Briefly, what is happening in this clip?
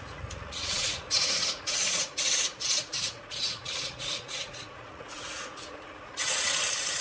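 A lathe chisel scraping and cutting into a spinning red-wood vase blank. It comes in rough strokes broken by short pauses where the tool lifts off.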